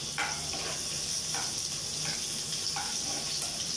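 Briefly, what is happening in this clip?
Garlic and onions sizzling in oil in a frying pan, with a steady hiss.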